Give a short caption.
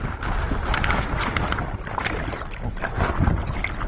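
Sea water rushing and splashing close to the microphone, with wind buffeting it in a low rumble.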